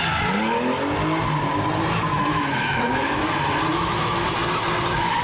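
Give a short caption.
Turbocharged BMW 328's straight-six engine revving up and down over and over as the car drifts in circles, its rear tyres squealing and scrubbing continuously on the asphalt.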